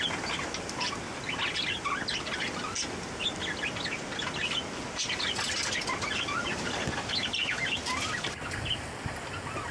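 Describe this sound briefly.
Ringneck doves feeding.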